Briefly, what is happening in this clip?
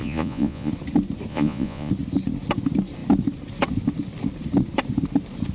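Footsteps of a group of people walking.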